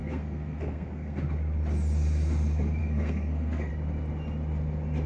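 Bangladesh Railway intercity passenger coaches rolling slowly past, their wheels clicking over the rail joints a few times a second over a steady low rumble. There is a brief hiss about two seconds in.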